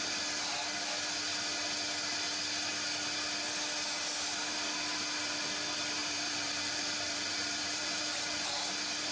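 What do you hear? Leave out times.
A 1325 CNC router milling a foam block on its rotary axis: the spindle runs at a steady high whine over a constant hiss of cutting, with no change in pitch or level.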